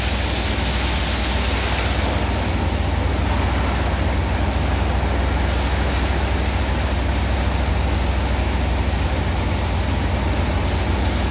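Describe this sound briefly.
High-pressure water jets from hoses hissing and splashing into wet sand, over a steady low drone of running machinery.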